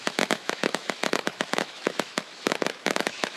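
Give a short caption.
Fireworks finale barrage close to the launch site.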